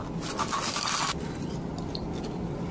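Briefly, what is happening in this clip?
Close-miked biting and chewing of gem-shaped crystal jelly candy: crisp, crackling crunches of its sugar crust come in irregular bursts, with quieter stretches of chewing between.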